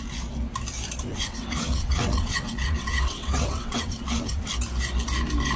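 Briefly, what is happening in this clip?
Wire whisk beating a thick cream and condensed-milk mixture in a bowl: quick repeated strokes, the wires clicking and scraping against the bowl.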